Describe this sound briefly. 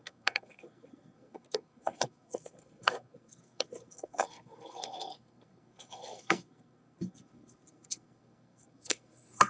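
Irregular clicks, scrapes and rustles of hands working at a Singer 128 sewing machine's needle and presser foot, pulling the stitched fabric scrap and its threads free.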